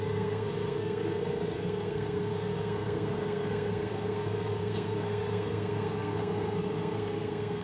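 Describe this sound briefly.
Helicopter engine and rotors droning steadily, heard inside the cabin in flight: a constant deep hum with a fainter higher tone above it, and a few faint clicks.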